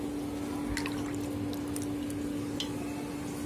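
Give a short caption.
Hand swishing small fish in a bowl of water, with three small drips or splashes, over a steady hum.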